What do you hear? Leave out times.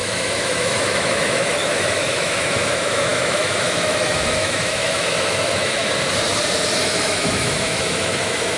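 Electric go-karts racing round an indoor track: a steady whine of their motors over the noise of the hall, its pitch drifting up and down as the karts speed up and slow.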